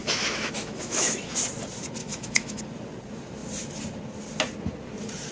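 Rustling and rubbing from hands handling things close to the microphone, with a few sharp clicks, the loudest about two and a half seconds in.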